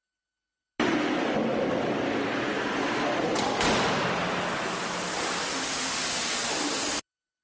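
Crash-test impact on a truck cab: a loud, even rushing noise that starts suddenly, with two sharp knocks in quick succession about midway, then cuts off abruptly.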